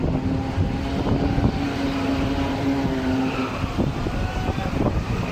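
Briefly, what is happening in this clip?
Steel roller coaster train running along its track: a rumble with a droning whine whose pitch shifts as it goes.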